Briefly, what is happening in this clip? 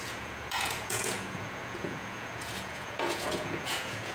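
Small craft items being picked up and set down on a tabletop: a scattering of light knocks and clicks from plastic things handled by hand.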